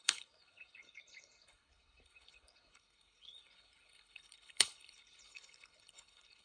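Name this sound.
pouring water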